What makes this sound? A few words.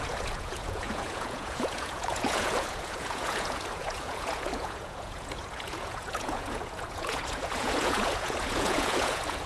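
waves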